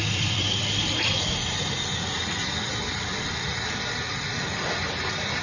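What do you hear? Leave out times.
Soapy hands rubbed together, with faint wet squishes and small clicks of lather.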